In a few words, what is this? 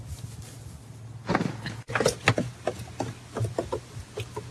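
laughter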